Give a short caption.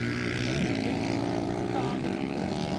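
Modified racing quads' engines running hard, their pitch rising and falling as the riders accelerate and let off through the turns.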